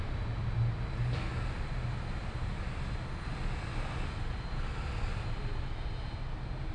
JinZhou Park, Taipei City - Sitting in the park
Sitting in the park, In children's play area, Environmental sounds, Motorcycle sound, Traffic Sound, Binaural recordings, Zoom H4n+ Soundman OKM II